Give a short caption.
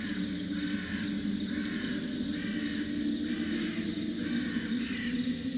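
Swamp ambience.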